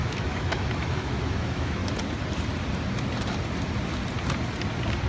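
Steady rushing noise, with a few faint light clicks as a carp is handled in a metal-framed landing net.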